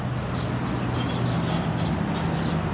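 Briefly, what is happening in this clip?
Street traffic: a car's engine running as it drives along the road, over a steady background of street noise.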